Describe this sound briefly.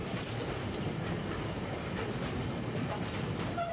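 Intermodal freight train passing: flat wagons loaded with tank containers and shipping containers rolling by, their wheels running over the rails with a steady, continuous rumble.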